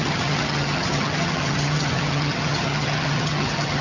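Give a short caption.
Steady rain falling on a garden.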